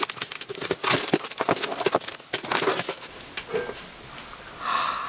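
A cardboard parcel being handled and opened: a run of sharp knocks and taps, then a short raspy scrape near the end.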